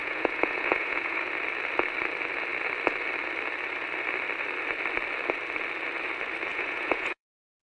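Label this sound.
machine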